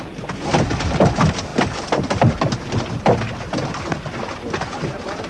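Netted salmon flapping and thrashing in water in the bottom of a flat-bottomed boat: a fast, irregular run of wet slaps, thuds and splashes.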